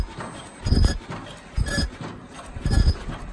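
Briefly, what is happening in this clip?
Automatic disposable face-mask production line running.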